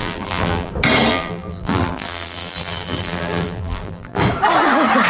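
A glass ornament falls from a cabinet top and shatters on a hard floor: a loud crash about one and a half seconds in, followed by a second or so of glass pieces scattering and tinkling.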